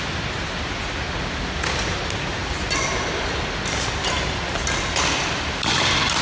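Badminton rackets striking a shuttlecock during a rally: a series of sharp hits about a second apart, the loudest about five and a half seconds in, echoing in the sports hall.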